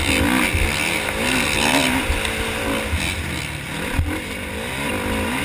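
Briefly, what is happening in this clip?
Motocross bike engine revving hard and backing off again and again through the turns and straights, heard through a helmet-mounted camera. Wind buffets the microphone, and scattered knocks come from the bike hitting bumps.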